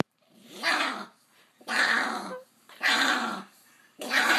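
Pug growling in play while held on its back, in four drawn-out grumbling growls about a second apart. A sharp click comes just at the start.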